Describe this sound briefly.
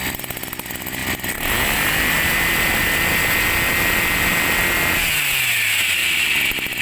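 Maruyama 23cc two-stroke brush cutter engine (32 mm bore) running.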